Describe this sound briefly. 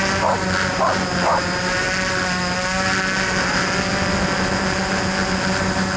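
Small quadcopter's electric motors and propellers whining steadily, heard from on board.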